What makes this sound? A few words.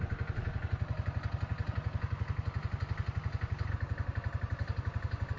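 engine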